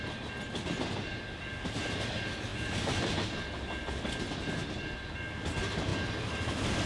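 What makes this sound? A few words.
freight train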